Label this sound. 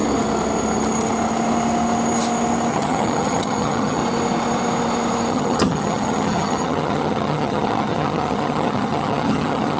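fire engine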